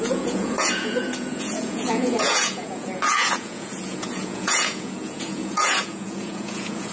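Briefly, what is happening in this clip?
A reused metal tin can clinking and knocking as potting soil is pressed down into it by hand. The sharp metallic knocks come at irregular intervals, some of them in quick pairs, over a low steady hum.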